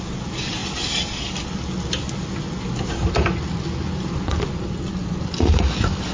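Handling noise from a phone as it is picked up and moved: scattered light clicks and a sharper knock about halfway through, then a cluster of dull thumps near the end. A steady low hum runs underneath.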